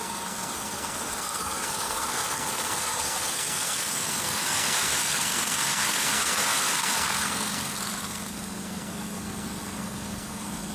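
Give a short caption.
Automatic CNC wood-turning lathe running and working a wooden blank.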